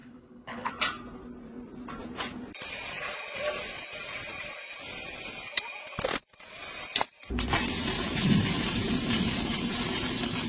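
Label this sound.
metal frame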